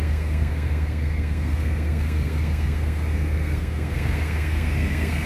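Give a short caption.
Car cabin noise while driving on a highway: a steady low rumble of engine and tyres on the road.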